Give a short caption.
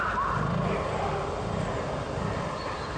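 Fallow buck groaning in the rut: repeated deep grunting calls in irregular runs, some much louder than the rest.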